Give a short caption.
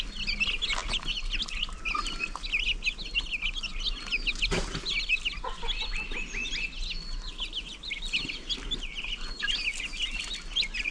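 A flock of baby chicks peeping constantly in dense, high chirps.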